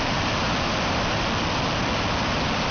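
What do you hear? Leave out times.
Loud, steady rushing of water released through a concrete dam's spillway chutes, the jets bursting into clouds of spray over the river below.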